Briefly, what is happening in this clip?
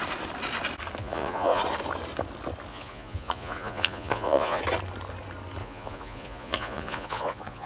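Pot of soup bubbling on a wood fire while a long metal spoon stirs it, with scattered small clicks and soft sloshes.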